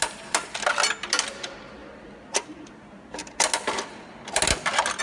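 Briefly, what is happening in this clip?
Coin mechanism of a bouncy-ball vending machine turned by hand: short bursts of ratcheting metal clicks and rattles.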